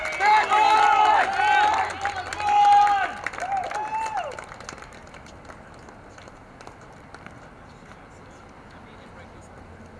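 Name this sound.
cheering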